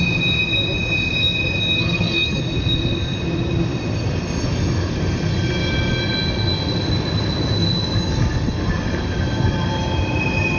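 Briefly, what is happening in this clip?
Railcars rolling past with their wheels squealing: several steady high squeal tones over a continuous rumble, the tones dropping out and changing pitch now and then.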